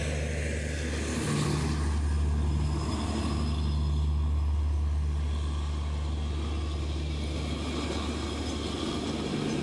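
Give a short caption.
WDP4D diesel-electric locomotive.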